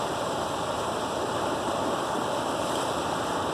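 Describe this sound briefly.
Creek water rushing and splashing steadily as it pours through a breach in a beaver dam.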